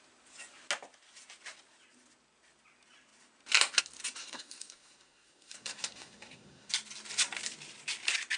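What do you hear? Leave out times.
Sandpaper being handled and clamped into a hand sanding block.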